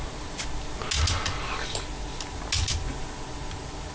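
Computer keyboard and mouse clicks, a few at a time: a short cluster a little after a second in and a pair near three seconds in, over a faint low hum.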